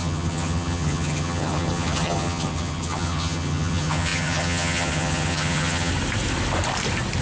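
Toyota 4x4's engine running steadily at low revs on a rocky off-road trail, with scattered clicks and knocks over the rumble.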